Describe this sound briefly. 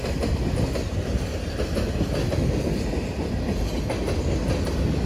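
A mixed freight train's cars (autoracks, covered hoppers and boxcars) rolling steadily past close by. The wheels give a continuous rolling noise with clacking over the rail joints, and now and then a wheel squeal.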